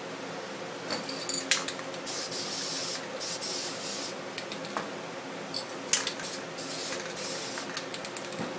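Krylon aerosol spray paint cans hissing in short bursts as paint is sprayed onto the board, in two spells separated by a pause of about a second and a half.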